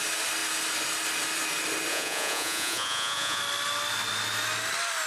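A cordless drill bores a pilot hole into a pine 2x4. About three seconds in, a corded drill takes over, drilling the countersink with a steadier whine that rises slightly and then falls near the end.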